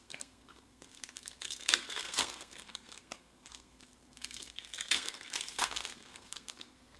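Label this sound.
pack wrapper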